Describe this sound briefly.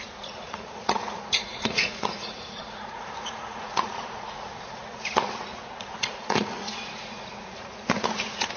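Tennis ball struck back and forth with racquets in a baseline rally on a hard court.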